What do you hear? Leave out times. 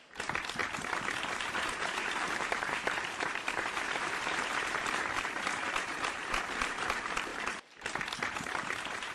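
Audience applauding.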